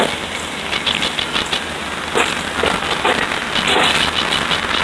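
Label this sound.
footsteps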